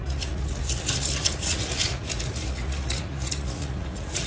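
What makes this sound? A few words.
crochet hook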